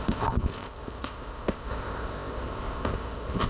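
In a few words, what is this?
cricket ball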